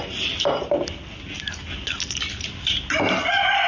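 Light clinks of stainless steel plates, bowls and a serving spoon during a meal, then a rooster crowing, one long call that starts about three seconds in.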